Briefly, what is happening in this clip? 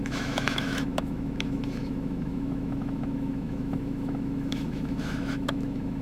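Car engine idling with a steady low hum, heard from inside the vehicle, with a few scattered faint clicks.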